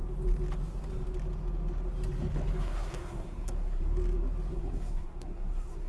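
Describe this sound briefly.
Lada Niva driving off-road on a bumpy sandy track: its engine running with a steady low drone, with a few sharp knocks scattered through.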